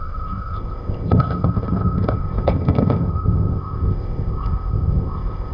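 A vehicle's reversing alarm sounding a steady high tone that fades out about three and a half seconds in, over a low rumble of traffic, with a few sharp clicks a second or two in.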